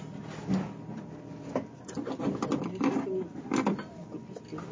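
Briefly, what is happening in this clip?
Scattered metallic clicks and light knocks of a ring spanner on the rocker-arm adjuster locknuts of an open valve train, with the engine stopped.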